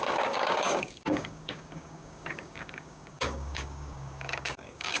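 Small metal bolts and handlebar clamp parts clicking and clinking as they are handled, a quick flurry of clicks in the first second, then scattered single clicks. A low rumble runs for about a second and a half midway.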